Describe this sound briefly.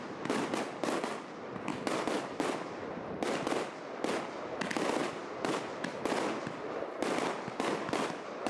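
Fireworks display.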